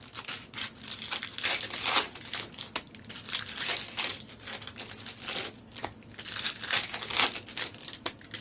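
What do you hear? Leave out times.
Foil trading-card pack wrappers crinkling and being torn open, in irregular rustles throughout.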